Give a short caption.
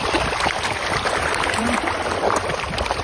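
A dense crowd of pond fish splashing and churning the water at the surface, a continuous patter of many small splashes.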